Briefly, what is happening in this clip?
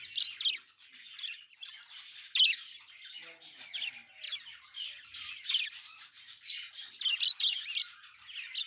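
A flock of budgerigars chattering: a dense, unbroken stream of high chirps and warbles, with louder squawks standing out now and then.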